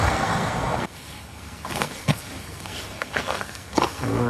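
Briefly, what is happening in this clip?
Polaris Ranger EV electric utility vehicle driving off on a dirt track.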